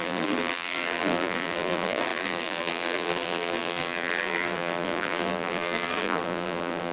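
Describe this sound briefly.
A cardboard collector's box and its plastic packaging being handled by hand: scattered clicks, taps and rustles.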